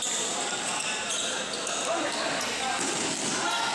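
Indoor basketball game: a basketball bouncing on the hardwood-style court amid shouting voices from players and spectators, echoing around a large gymnasium.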